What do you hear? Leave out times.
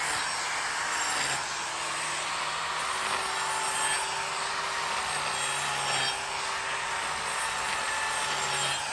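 Corded electric angle grinder running steadily, its disc grinding away wood; the motor's whine dips slightly in pitch now and then as the disc bites under load.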